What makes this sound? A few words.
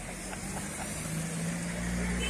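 car engine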